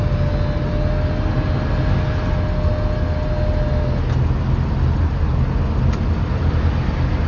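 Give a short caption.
Daihatsu Copen Cero's power-operated Active Top hard roof retracting.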